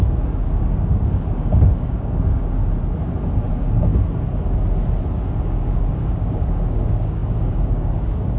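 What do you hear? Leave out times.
Steady low rumble of road and tyre noise inside a car's cabin while it cruises at highway speed.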